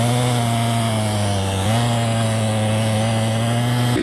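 Stihl MS 250 chainsaw's two-stroke engine running at full throttle as the saw cuts through a large log on a freshly hand-filed chain. It pulls steadily with two slight rises in pitch, then the throttle is released near the end and the engine winds down.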